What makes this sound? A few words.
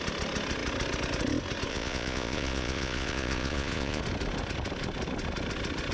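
motorcycle engine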